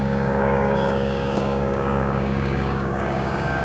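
A steady machine hum with several held tones, running evenly throughout.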